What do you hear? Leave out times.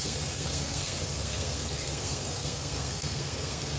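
Sliced onions sizzling steadily in hot oil in a stainless steel kadai, stirred with a metal spatula that clicks and scrapes against the pan now and then. A steady low hum runs underneath.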